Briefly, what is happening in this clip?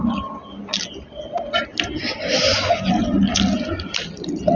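Close-up eating sounds: chewing with several sharp, wet clicks, and fingers squishing and mixing rice and chicken curry in a steel plate.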